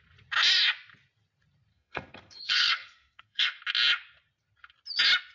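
Frog screaming in distress at a snake: five short, harsh, high-pitched screams, each under half a second, spaced a second or so apart.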